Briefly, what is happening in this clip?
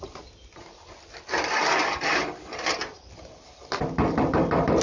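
Irregular rubbing and scraping of hands working a folded sheet of paper with iron filings on it.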